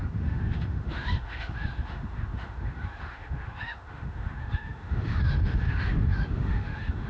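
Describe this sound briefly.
A large flock of snow geese calling, many short overlapping honks throughout.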